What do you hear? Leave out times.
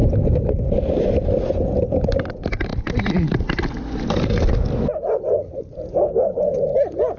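Longboard wheels rolling on pavement: a loud steady rumble with many sharp clicks.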